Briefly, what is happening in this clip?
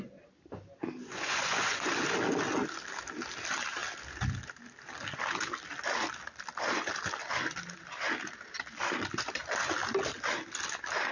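Biting into and chewing a mouthful of snowy ice mixed with cornstarch, close to the mouth.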